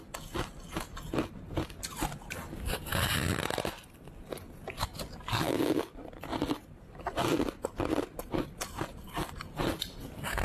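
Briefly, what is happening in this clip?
Close-up crunching and chewing as a person bites into a disc of frozen foam ice: crisp crackly crunches with several louder bites spread through.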